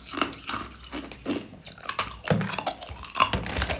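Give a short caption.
Clear ice cubes being bitten and chewed.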